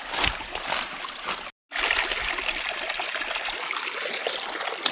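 Shallow creek trickling over rocks, with a hiker's footsteps on the rocky creek bed. The sound drops out for a moment just under two seconds in, after which the trickle runs on steadily with one more step near the end.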